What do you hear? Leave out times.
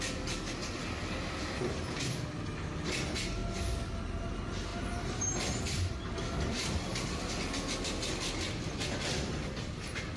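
Automated side-loader garbage truck running, its hydraulic clamp arm working, with repeated sharp clanks and knocks as plastic carts are gripped, lifted and emptied into the hopper.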